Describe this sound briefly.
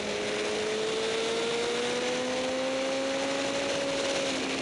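Suzuki GSX-R sportbike's inline-four engine under way, over a steady rush of wind.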